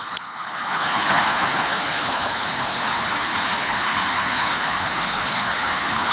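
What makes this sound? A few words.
ambient noise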